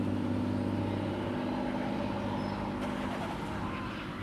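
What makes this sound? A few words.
diesel train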